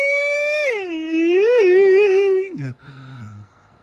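A single voice holding one long sung note that slides down in pitch about a second in, wavers, and breaks off a little before the end. A faint low voice follows.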